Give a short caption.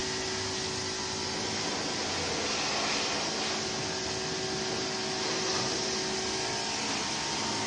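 Electric water pump motor running steadily, a constant hum with a hiss over it.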